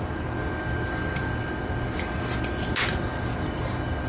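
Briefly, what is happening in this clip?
Strips of heat-proof aluminium foil tape being cut, peeled and pressed onto a circuit board: scattered snips, clicks and crinkles, with a few sharper snaps.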